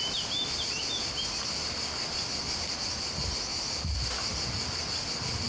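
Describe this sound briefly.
Steady, high-pitched insect chorus running without a break.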